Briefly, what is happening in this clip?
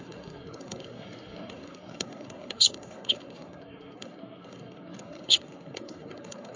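Steady rain on a plastic window bird feeder, with sharp ticks scattered through.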